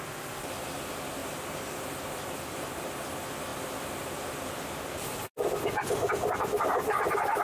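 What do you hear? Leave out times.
A faint steady hiss.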